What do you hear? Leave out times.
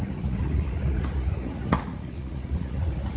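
Steady low wind rumble on the microphone.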